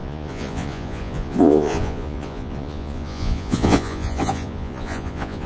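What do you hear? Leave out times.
Handling noises of packing being unpacked: a styrofoam tray holding a radio controller and a cardboard box lifted out of a foam-lined hard case, giving a few short scrapes and knocks.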